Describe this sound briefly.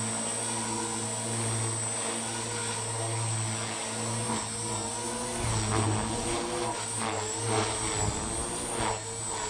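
Align T-Rex 450 SE electric RC helicopter in flight: the Scorpion brushless motor and Edge main rotor blades whine and whir, their pitch rising and falling as it manoeuvres.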